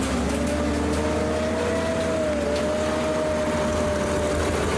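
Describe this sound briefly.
Panzer IV Ausf. H tank engine running steadily with a low hum as the tank drives on its tracks through mud.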